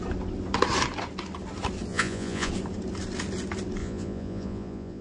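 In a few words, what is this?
foil packet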